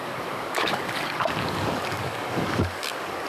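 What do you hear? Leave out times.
Steady rush of a river.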